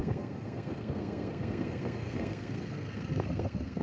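Motor scooter running at low speed with wind buffeting the microphone, and a few brief crackles near the end.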